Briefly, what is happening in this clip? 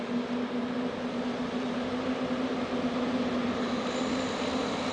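PKP class EP07 electric locomotive pulling away and accelerating past.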